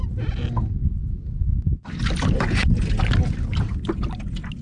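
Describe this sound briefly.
Water splashing and lapping against the hull of a small wooden outrigger boat over a steady low rumble.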